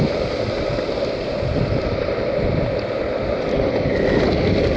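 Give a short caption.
Skateboard wheels rolling steadily over rough, cracked pavement, a continuous rumble with wind buffeting the microphone.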